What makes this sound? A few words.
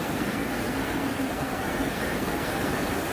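diesel locomotive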